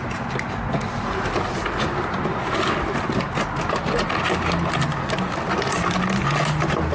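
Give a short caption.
Hard plastic parts of a toy camper clicking and knocking irregularly as it is handled and pulled open.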